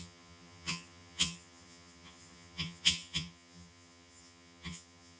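Small plastic spoon clicking against a ceramic bowl while mashing soft cheese, about seven short, sharp clinks at irregular intervals.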